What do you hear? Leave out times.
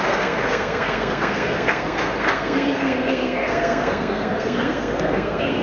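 A hall audience applauding, many hands clapping at once right after the ceremony is declared closed.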